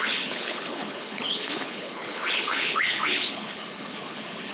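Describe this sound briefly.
Water splashing and sloshing as a man wades through a shallow stream.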